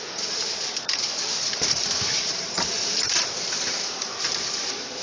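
A few sharp mechanical clicks over a steady hiss, the loudest about three seconds in.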